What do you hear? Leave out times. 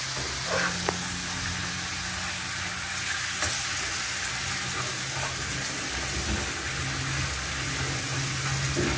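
Potato chips deep-frying in hot ghee, a steady sizzle over a low steady hum, as a steel slotted skimmer stirs them and knocks against the pan a few times.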